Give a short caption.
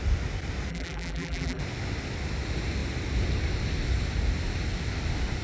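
Sea surf washing and breaking around a rocky outcrop.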